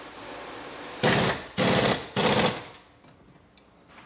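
Pneumatic impact wrench rattling in three short bursts, loud, after a steady hiss of about a second.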